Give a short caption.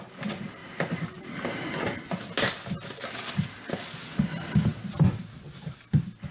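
Plastic shrink-wrap being torn and peeled off a sealed cardboard box: irregular crinkling and rustling, with a few sharper snaps.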